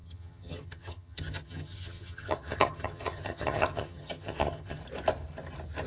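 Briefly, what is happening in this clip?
A few sharp metal clicks as a socket goes onto the starter's power-terminal nut.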